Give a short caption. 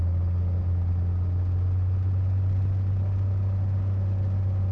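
Piper Cherokee Six's Lycoming six-cylinder engine running steadily at low power during its first run-up, heard from inside the cockpit.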